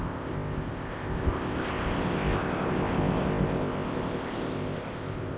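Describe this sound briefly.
Sea waves breaking against rocks along the shore.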